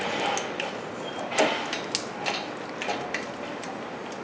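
Small metallic clicks and taps from the brake caliper's mounting bolts and hardware being handled and started by hand, with a slightly louder cluster of clicks a little past a second in.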